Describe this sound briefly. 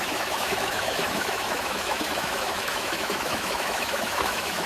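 Small river flowing steadily, an even sound of running water.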